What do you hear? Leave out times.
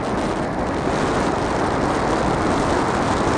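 Onboard sound of a Multiplex Blizzard RC model plane in flight.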